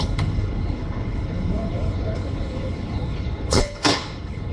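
Evanix Vortex .177 air rifle firing a 20-grain slug: two sharp cracks about a third of a second apart near the end, the second louder, fitting the shot and the slug striking the target 50 yards off. Two faint clicks come shortly after the start.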